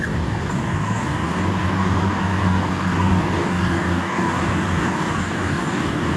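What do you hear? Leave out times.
Maxxi Bimo Evo Xtreme rice combine harvester's engine running steadily.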